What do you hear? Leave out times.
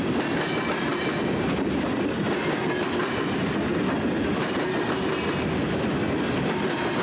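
Freight train of covered hopper cars rolling past at close range: loud, steady noise of steel wheels running on the rails, with no let-up as car after car goes by.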